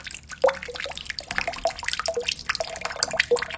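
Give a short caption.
Water drops falling from overhanging foliage into a pond, each landing with a sharp plink or plop.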